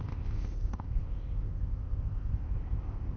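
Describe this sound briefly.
Car interior noise while driving slowly: a steady low rumble of engine and road heard from inside the cabin.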